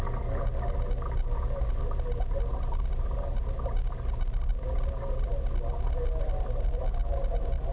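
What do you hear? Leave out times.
Steady low hum and rumble of aquarium pumps and circulating water, unchanging throughout.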